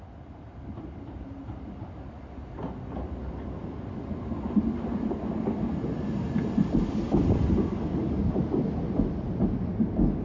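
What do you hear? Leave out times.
British Rail Class 318 electric multiple unit pulling in alongside the platform. Its rumble builds as it draws level, with many sharp clicks from the wheels on the track.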